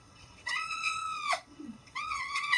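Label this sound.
cat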